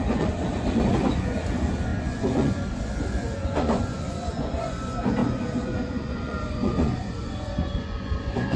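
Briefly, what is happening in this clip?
Semboku 9300 series electric train running, wheels clicking over rail joints while its traction motors whine.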